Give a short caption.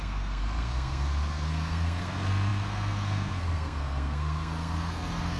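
City street traffic dominated by a heavy vehicle's engine running close by.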